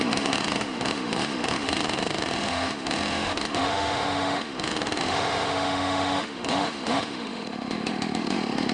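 Husqvarna two-stroke chainsaw running with its bar left loose, revved up and down and twice held at a steady pitch, then dropping off and cutting out near the end. The chain is binding on burred drive links that won't seat in the bar groove, which overworks the engine.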